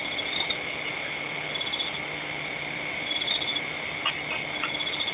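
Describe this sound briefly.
Evening insect chorus, likely crickets.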